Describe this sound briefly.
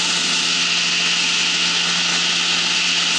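Ultralight trike's engine running steadily in flight, with a constant drone under a heavy rush of wind over the microphone.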